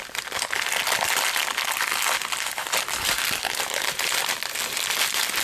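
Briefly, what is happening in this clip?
Plastic packaging crinkling and crackling continuously as it is handled and unwrapped, with many small clicks and rustles.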